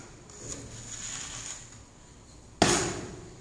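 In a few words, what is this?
tool knock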